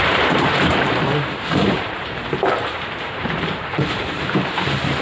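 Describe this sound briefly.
Cardboard box being opened.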